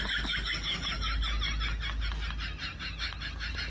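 A rapid, high-pitched snickering laugh, about six pulses a second, slowly trailing off.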